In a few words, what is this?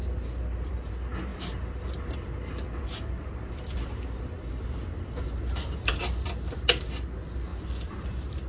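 drill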